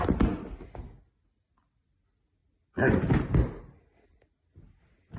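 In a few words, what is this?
knocking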